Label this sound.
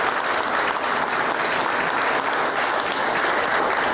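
applause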